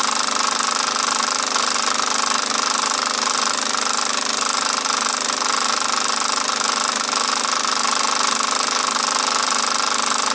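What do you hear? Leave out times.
Film projector running: a steady, rapid mechanical clatter with hiss that does not change.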